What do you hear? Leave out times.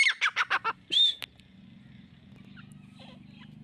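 Grey francolin calling loudly.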